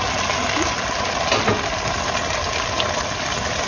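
Steady rushing noise of stovetop cooking, with a pot of mutton gravy simmering on a gas range. A couple of faint brief voice sounds.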